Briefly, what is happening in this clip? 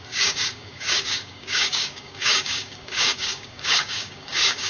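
Kitchen knife slicing an onion on a plastic cutting board.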